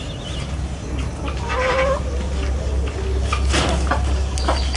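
Chickens: a hen gives a short squawking call about two seconds in, with scattered clucks and a brief scuffling rustle near four seconds, as the rooster mates and climbs off her. A steady low rumble runs underneath.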